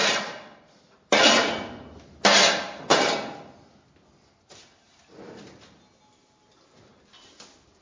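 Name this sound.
floor scraping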